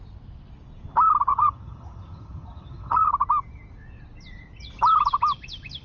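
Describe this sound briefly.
Zebra dove calling.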